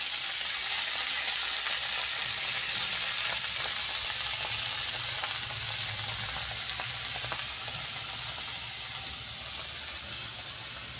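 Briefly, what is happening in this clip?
Chopped bathua (bheto shaak) leaves sizzling in hot mustard oil in a kadai.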